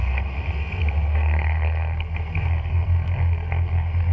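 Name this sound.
engine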